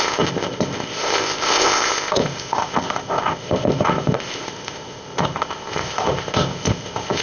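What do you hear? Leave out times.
Irregular clicks, taps and metal clinks of hand tools and handling as a car battery's hold-down clamp is set in place and bolted down with a 13 mm socket wrench, with a few sharper knocks.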